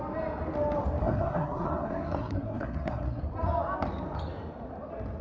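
Floorball game in play: players' voices calling out over sharp clicks of sticks and ball, with footsteps and thuds on the wooden hall floor.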